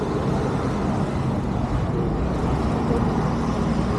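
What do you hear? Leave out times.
Street traffic with a motor vehicle engine running close by.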